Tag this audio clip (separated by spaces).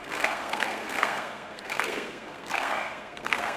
2 setembre inde 11 independencia 2021